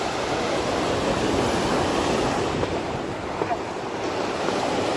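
Ocean surf washing and breaking against the boulders of a rock jetty, a steady rush of white water.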